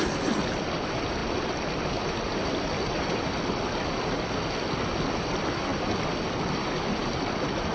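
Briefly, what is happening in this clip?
A 1/10-scale RC crawler's brushed 550 electric motor and geared drivetrain whining, its pitch rising and falling with the throttle, with a light fast ticking.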